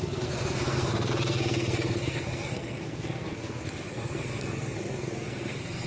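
A motor vehicle's engine running steadily, swelling louder for about a second, beginning around half a second in, then settling back to a steady hum.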